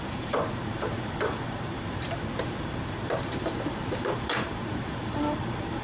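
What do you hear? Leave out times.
Metal clicks and clunks as a power steering pump is worked by hand into its mounting bracket on the engine: a handful of short sharp knocks.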